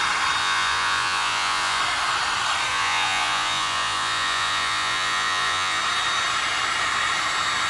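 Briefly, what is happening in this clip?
Electric heat gun running steadily, blowing hot air over wet poured resin to pop surface bubbles and make the resin flow. A steady airy rush with a faint thin high tone above it.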